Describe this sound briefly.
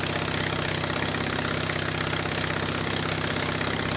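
Hummel Engines 45 hp half-VW, a two-cylinder air-cooled flat engine, running steadily on the ground and turning the propeller.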